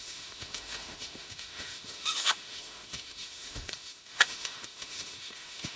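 Soft hoofbeats of a horse and a handler's footsteps walking on a sand arena. There is a short hissing burst about two seconds in and a single sharp click about two seconds later.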